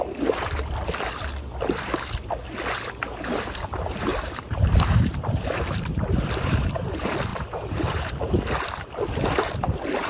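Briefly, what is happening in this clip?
Shallow seawater swishing and lapping around bare feet.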